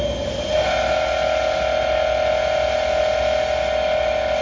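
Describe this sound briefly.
CNC drill line spindle driving an end mill around a circular cut in steel plate: a steady machine whine made of several steady tones.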